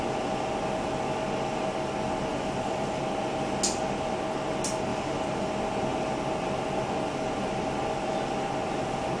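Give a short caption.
Steady whirring appliance hum, like a fan motor.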